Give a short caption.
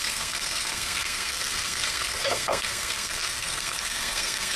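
Oil sizzling in a non-stick frying pan as shallots, garlic and red chillies fry and are stirred with a spatula, with a few sharp knocks of the utensil against the pan.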